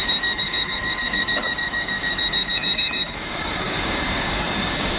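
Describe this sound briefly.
Train running at a station platform with a steady high-pitched whine over engine noise.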